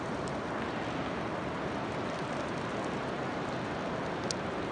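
Heavy rain pouring down in a dense, steady hiss, with a couple of sharp ticks of drops striking close by.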